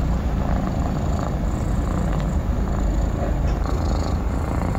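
Maine Coon kittens purring faintly and steadily as they doze, a low continuous rumble.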